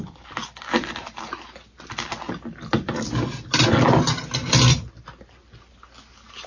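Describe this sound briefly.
Eating sounds close to the microphone.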